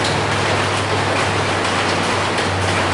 大仁街, Tamsui District - raindrop
early morning, rain, raindrop, Traffic Sound
Zoom H2n MS+XY